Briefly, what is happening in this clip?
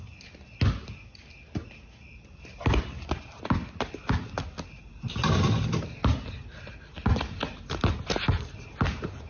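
Basketball dribbled on a concrete driveway.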